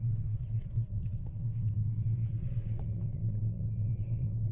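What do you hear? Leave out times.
Steady low rumble inside a moving gondola cabin as it rides up the mountain, with a few faint clicks and knocks.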